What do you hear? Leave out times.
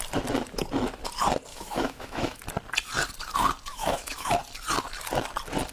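Hard ice being bitten and chewed: a rapid, continuous run of sharp, crackling crunches, close to the microphone.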